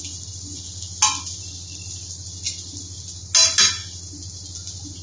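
Ghee sizzling steadily in a flat pan around a fried omelette, with sharp metal clacks of tongs on the cookware: one about a second in and two loud ones in quick succession a little past halfway.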